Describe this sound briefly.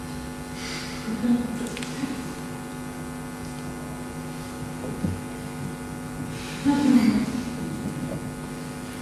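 Steady electrical mains hum.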